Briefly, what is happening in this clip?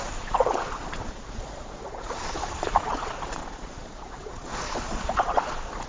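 Kayak paddle strokes.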